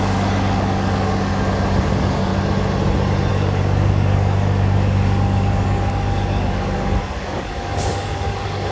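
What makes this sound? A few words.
truck engine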